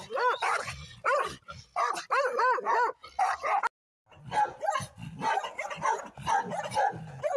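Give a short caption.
Several dogs barking aggressively at close range, in fast, dense runs of barks that break off briefly a few times.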